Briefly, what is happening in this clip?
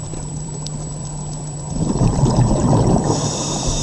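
Scuba diver breathing through a regulator underwater, heard over about four breaths: a hiss on each inhalation and a burst of bubbling on each exhalation.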